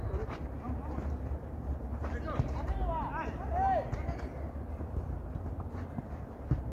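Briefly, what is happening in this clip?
Distant shouts of players during an outdoor football game, with a few sharp thuds of the ball being kicked, over a steady low rumble.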